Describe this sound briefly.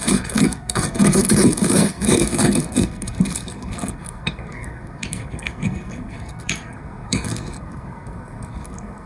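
Knife and fork cutting through a crisp-toasted ham, egg and cheese toast on a plate: the crust crunches and crackles, and the cutlery scrapes and clicks on the plate.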